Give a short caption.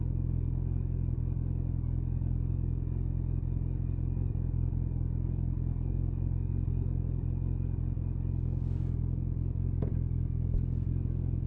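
Yamaha FZ1's inline-four engine idling steadily at a stop.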